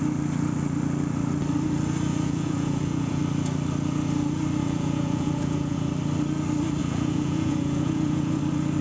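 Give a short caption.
Machinery engine running steadily at a concrete pour: an even, unchanging drone that carries on without pause.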